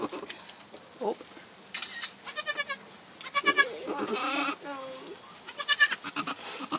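Newborn goat kids bleating: about four short, high-pitched calls, with softer, lower wavering goat calls in between.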